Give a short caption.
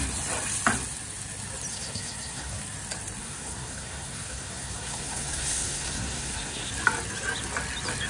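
Food sizzling quietly in hot oil in a pan while a utensil stirs it, with scattered light knocks and scrapes against the pan.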